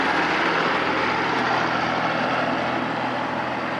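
Small vintage tractor's engine running steadily as it pulls away towing a two-axle horse trailer, the sound slowly fading.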